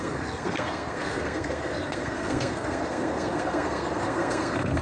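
Steady hiss of an aviary's water misting sprayers running, with doves cooing and a few sharp clicks. A louder knock comes near the end.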